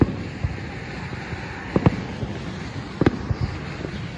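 Aerial firework shells bursting far off, a series of sharp booms: one near the start, two in quick succession about two seconds in, and another a little after three seconds, over a steady background noise.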